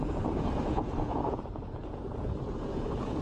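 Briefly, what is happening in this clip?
Mountain bike tyres rolling over a dirt trail strewn with dry leaves, with wind rushing on the microphone and short crackles now and then.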